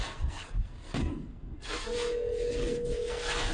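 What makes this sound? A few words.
rainstorm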